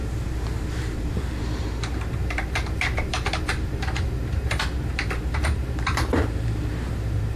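Computer keyboard typing: faint, irregular keystrokes, with one louder key click about six seconds in.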